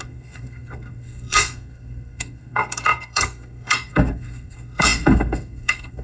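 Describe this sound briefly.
A steel hex key clicking in and against the metal pinch bolts of a Fox fork's dropout as the bolts are tightened: irregular sharp metallic clicks.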